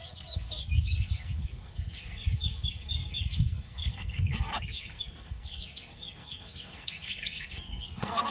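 Small songbirds chirping in quick runs of short, high, down-slurred notes, with a low uneven rumble underneath. A longer, lower animal call, like a bleat, starts about eight seconds in.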